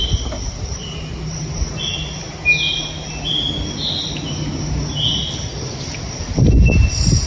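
Outdoor ambience: a steady high-pitched insect trill like crickets, with a bird calling in short whistled notes over the first half. Near the end come a few dull thumps, the loudest sounds.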